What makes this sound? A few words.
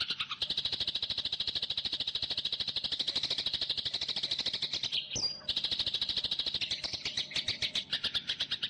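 sparrow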